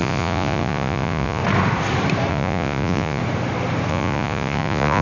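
Steady hum of running packing machinery, with two short clattering knocks, one a little under two seconds in and one near the end.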